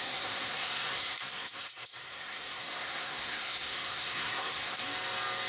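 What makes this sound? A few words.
hoist chain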